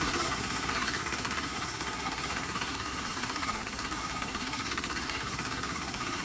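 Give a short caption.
Petrol engine of a portable irrigation water pump running steadily.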